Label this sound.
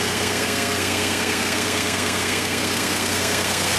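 engine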